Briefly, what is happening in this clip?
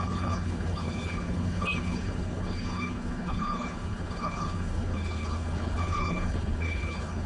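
Back-up alarm on heavy equipment beeping at an even pace, one pitch, over the steady running of a diesel engine.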